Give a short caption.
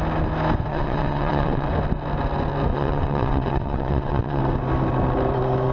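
A motorcycle engine heard onboard at track speed, over heavy wind rush.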